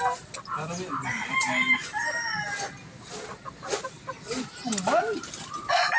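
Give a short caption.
Roosters crowing.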